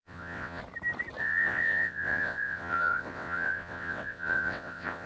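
A person whistling a slow tune that steps gradually down in pitch, over the crunch of footsteps on a dry dirt and gravel trail.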